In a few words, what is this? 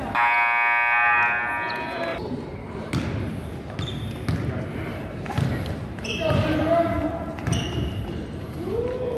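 scoreboard horn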